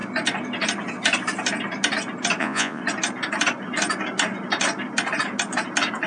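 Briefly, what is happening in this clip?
Several wind-up nickel-plated alarm clocks, Westclox models and a Mauthe Big Ben clone, ticking together.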